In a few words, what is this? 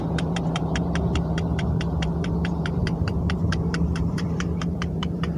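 ticking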